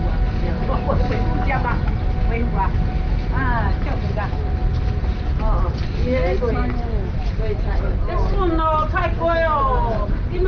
Sanxia, New Taipei City - Woman selling vegetables
New Taipei City, Taiwan